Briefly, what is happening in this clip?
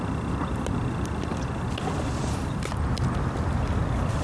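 Outdoor ambience: a steady low rumble with several sharp clicks scattered through it.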